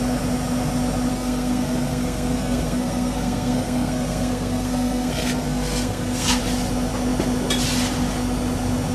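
Steady low electrical hum with a few brief scuffing and rustling handling noises and one small click in the second half, as graphite stock is set up in the milling-machine vise.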